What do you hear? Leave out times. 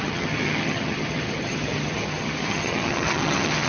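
Heavy surf breaking and washing up a sandy beach, swelling in several surges, with wind on the microphone.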